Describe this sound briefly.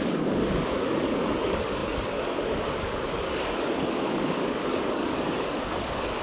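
Fast, riffled river water rushing steadily past, an even wash of water noise, with some wind buffeting the microphone.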